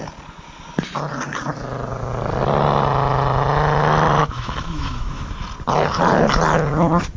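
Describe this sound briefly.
A Pembroke corgi and a cavalier-mix dog barking rapidly at a window, mixing sharp barks with high yips and drawn-out howl-like notes.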